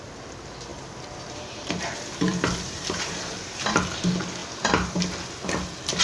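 A spoon stirs tomato puree and onion masala in a stainless steel pot. From about two seconds in it scrapes and knocks against the pot's sides and bottom in irregular strokes, over a faint sizzle from the pot.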